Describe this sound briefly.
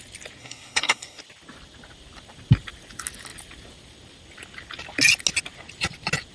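Close-up eating sounds: chewing mouthfuls of fried instant noodles in irregular bursts, with the metal fork now and then clinking sharply on the plate.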